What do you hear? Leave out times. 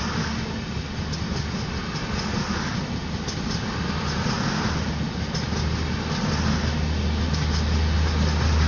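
LHB coaches of a Rajdhani Express rolling past at speed, with the wheels clattering over rail joints in a steady repeating rhythm.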